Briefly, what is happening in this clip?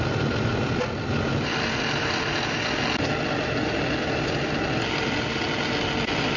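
Steady metalworking machine noise that changes abruptly several times from clip to clip.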